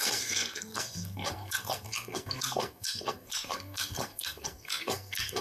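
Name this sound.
eating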